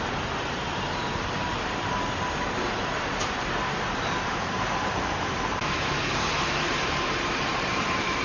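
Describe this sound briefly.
Steady road-traffic noise, an even rushing hiss.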